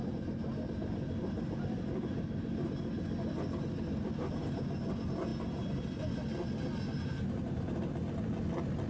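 Engine and exhaust rumble of a modified Nissan S14 Silvia creeping forward at low revs, a steady low pulsing sound.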